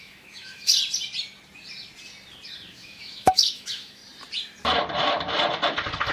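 Birds chirping in short high calls over a quiet background, with one sharp click just before three and a half seconds in. About four and a half seconds in, a loud crowd-like cheering sound starts abruptly and carries on.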